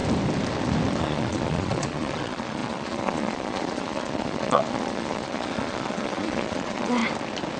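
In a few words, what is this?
rain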